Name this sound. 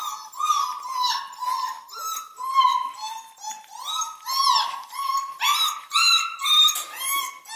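puppy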